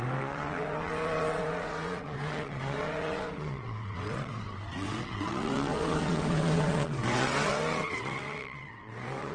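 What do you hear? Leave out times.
Pickup truck doing burnout donuts: its engine revs up and falls back over and over while the rear tyres squeal and skid on the pavement.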